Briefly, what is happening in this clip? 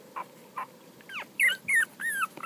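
Two-week-old Boston Terrier puppies whimpering and squeaking.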